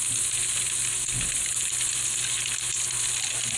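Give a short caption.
Night insect chorus: a steady high-pitched buzz that swells and fades slowly.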